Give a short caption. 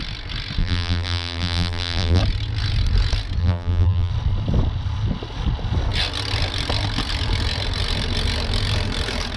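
Wind buffeting the microphone of a camera carried on a moving road bicycle, a continuous rough low rumble with tyre noise on asphalt.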